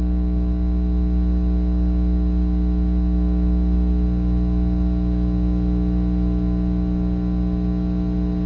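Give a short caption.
A loud, steady buzzing drone made of several fixed tones, unchanging throughout.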